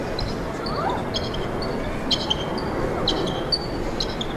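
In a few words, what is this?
footsteps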